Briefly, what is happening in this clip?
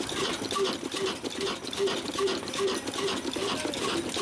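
Old Ruston & Hornsby horizontal diesel engine running steadily at slow speed.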